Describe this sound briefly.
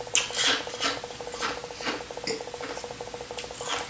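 Ice being crunched between the teeth.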